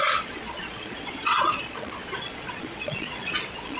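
Flat-head screwdriver scraping and clicking against a metal retaining ring as it is pried loose: three short scrapes, the first the loudest and the last faint.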